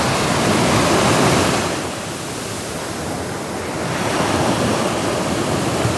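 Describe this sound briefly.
Small sea waves breaking and washing up a coarse-sand beach.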